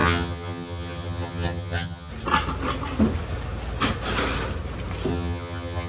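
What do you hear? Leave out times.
Metal cooking utensils at a street-food stall: tongs and spatulas clinking against a steel wire rack and pans, a dozen or so scattered clicks over a steady low hum.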